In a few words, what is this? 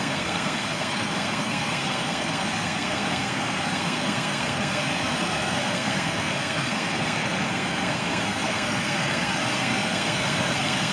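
spillway water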